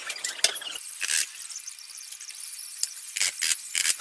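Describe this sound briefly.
Hand work on a pallet-wood box on a workbench.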